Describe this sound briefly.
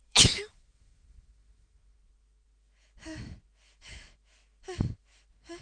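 A woman with a head cold sneezing.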